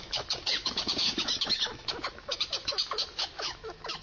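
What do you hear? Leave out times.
American red squirrels chattering: a fast, rattling run of calls typical of squirrels scolding each other over food.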